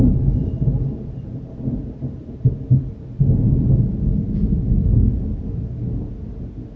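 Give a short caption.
Thunder heard from inside a house.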